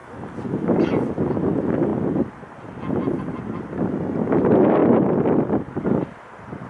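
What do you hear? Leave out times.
Waterfowl calling.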